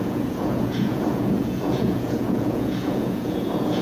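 Marker pen writing on a whiteboard, faint short strokes about once a second over a steady low rumble.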